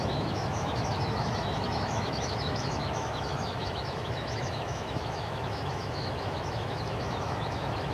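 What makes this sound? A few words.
jet airliner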